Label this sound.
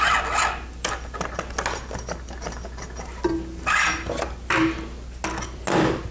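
sewing machine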